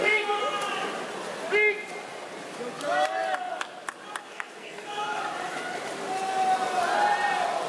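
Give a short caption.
Spectators yelling and cheering on swimmers during a freestyle relay race, with voices rising and falling over a steady crowd din.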